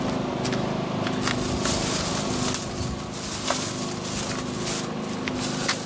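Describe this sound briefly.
Gear being handled at the open back of a small SUV: scattered clicks, knocks and rustles over a steady hum.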